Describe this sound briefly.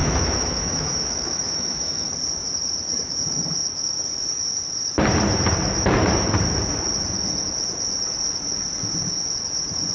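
Aerial firework shells bursting.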